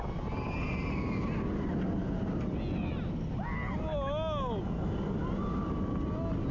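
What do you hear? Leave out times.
Heavy wind rush on the microphone of a moving roller coaster, steady and loud throughout. Over it, riders let out repeated screams and whoops that rise and fall in pitch.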